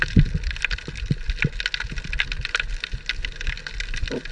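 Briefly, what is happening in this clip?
Underwater sound picked up by a camera during a night dive over a reef: scattered faint clicks and crackle.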